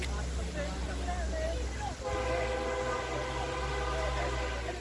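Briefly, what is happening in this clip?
A horn-like blast.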